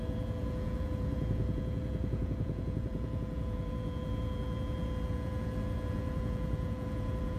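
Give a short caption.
Bell UH-1 helicopter in level cruise, heard from inside the cabin: a steady rotor beat and turbine engine noise with a constant whine.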